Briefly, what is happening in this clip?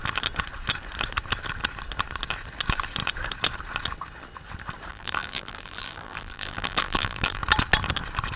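Rustling and rattling of a small camera worn by a Jack Russell terrier: fur rubbing over the microphone and the housing knocking as the dog moves, with many sharp clicks.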